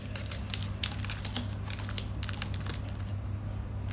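Crinkling and scattered light clicks of adhesive tape and craft materials being handled as a strip of tape is pressed down to hold a pipe-cleaner handle inside a craft-stick basket.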